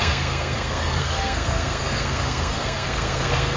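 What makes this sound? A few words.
machine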